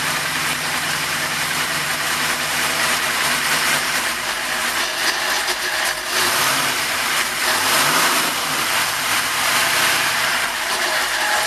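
Big-inch small-block Ford Windsor V8 with Edelbrock SC1 heads, running on an engine dyno at a steady idle. Its revs rise briefly a few times a little past halfway, and once more near the end.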